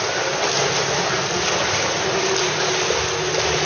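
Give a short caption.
Swimmers splashing as they swim front crawl in an indoor pool: a steady wash of churning water.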